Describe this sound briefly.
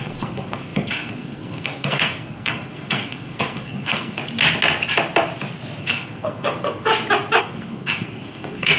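Indian ringneck parakeet at a mirror: its beak tapping against the glass in irregular, sharp clicks, with short soft calls now and then.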